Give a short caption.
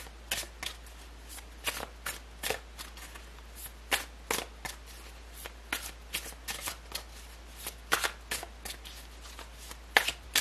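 A deck of tarot cards being shuffled by hand.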